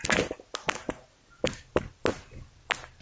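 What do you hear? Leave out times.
Sharp clicks and taps of a die-cast toy Porsche Panamera police car being handled on a wooden table, its small doors clicking open and shut.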